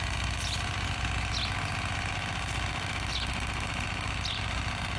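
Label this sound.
engine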